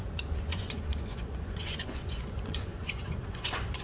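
Small metal adapter being screwed by hand into the centre of a Juki DDL industrial sewing machine's handwheel: scattered light clicks and scrapes of metal on metal, over a steady low hum.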